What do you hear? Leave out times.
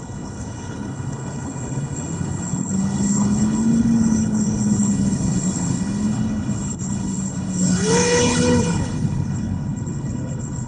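The motor and propeller of an RC paramotor (an Oxy 1.0 paraglider wing with a BackPack XS motor unit) buzzing as it circles, the pitch rising and falling with throttle and distance.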